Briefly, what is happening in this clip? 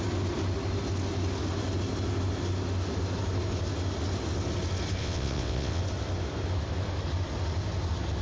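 Diesel freight train passing, its locomotive engines working with a steady low drone over the noise of the cars rolling on the rails.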